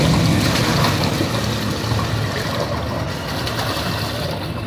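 Water pouring in a steady stream from a plastic jug through a metal mesh strainer into a plastic jug, splashing and trickling. A low rumble underneath eases off about a second in.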